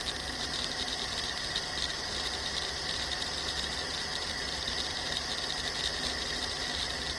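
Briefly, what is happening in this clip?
Modified dragster's engine running steadily while the car sits stationary, heard through an onboard camera as a constant mechanical drone under a heavy hiss.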